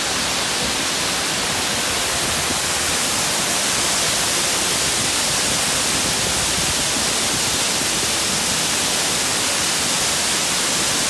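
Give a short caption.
Waterfall with water pouring over rock ledges into a pool, a steady, even hissing rush.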